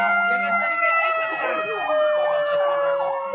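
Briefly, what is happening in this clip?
Emergency vehicle sirens.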